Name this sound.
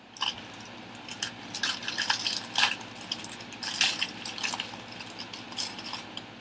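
plastic wrapper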